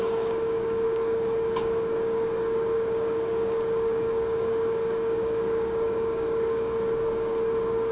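A steady, unchanging pure tone of middle pitch, with two faint clicks, one about one and a half seconds in and one near the end.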